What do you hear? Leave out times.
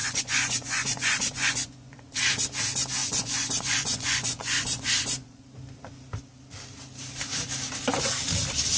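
Fast, repeated rubbing strokes scrubbing flux off a graphics card's circuit board.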